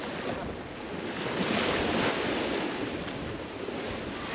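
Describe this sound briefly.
Baltic Sea surf breaking on a sandy beach.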